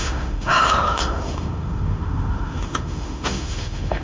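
Scissors snipping washi tape: a few faint rustles and snips, the clearest about a second in.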